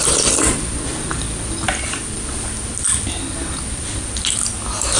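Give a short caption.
Close-miked eating sounds of a woman chewing spoonfuls of kolak, soft banana, sweet potato and sugar palm fruit in chilled coconut-milk broth.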